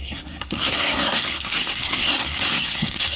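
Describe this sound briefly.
Cardboard toy boxes being opened and plastic-bagged toy tractors slid out, with crinkling and rustling of plastic and cardboard in three main bouts and short knocks as boxes and toys are handled and set down.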